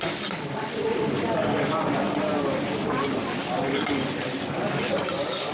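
Steel spoon clinking and scraping against a stainless steel plate as rice is scooped off it. There are several sharp clinks, the loudest about four seconds in.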